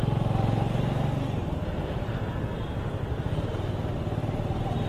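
Motorcycle engine running at low speed as the bike creeps through slow traffic, a steady low note that eases a little after about two seconds.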